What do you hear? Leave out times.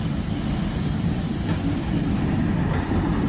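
Diesel railcar running in along the platform, its engine and wheels giving a steady low rumble.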